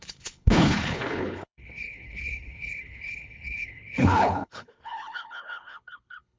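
A loud noisy burst about a second long, then a steady high chirping trill that pulses about two and a half times a second, like a cricket's. The trill ends in a short sweeping whoosh, and a brief run of pitched beeping notes follows.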